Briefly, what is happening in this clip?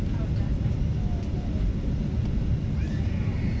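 Airliner cabin noise: a steady low rumble of engines and airflow.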